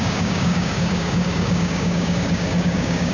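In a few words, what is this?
car engine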